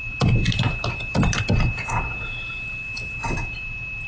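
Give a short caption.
Computer keyboard typing.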